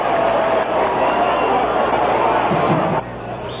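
Football stadium crowd noise, a steady din of many voices, that drops away suddenly a little past three seconds in. A man starts speaking near the end.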